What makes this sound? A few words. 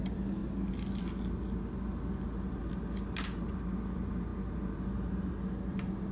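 room hum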